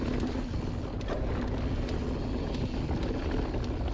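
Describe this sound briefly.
Mountain bike riding fast down a dirt trail: a continuous rush of wind and tyre noise with rattles and knocks as the bike runs over bumps, over a steady low hum.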